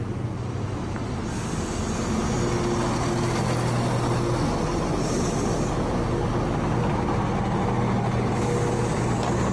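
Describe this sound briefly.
Southern Class 171 Turbostar diesel multiple unit running into the platform.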